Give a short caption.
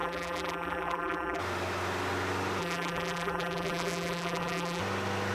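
Vehicle engine running steadily under way, heard from inside the cab as an even drone over road noise.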